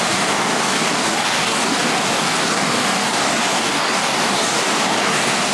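Flooded, storm-swollen river rushing past in churning whitewater: a steady, even rush of water.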